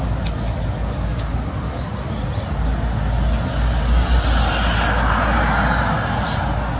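Steady outdoor background noise with a low rumble. Twice, about five seconds apart, a quick run of about five short, high chirps sounds over it.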